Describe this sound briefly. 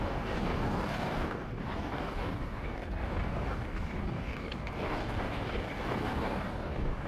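Wind rushing over the camera microphone while skiing downhill, mixed with skis scraping over groomed packed-powder corduroy.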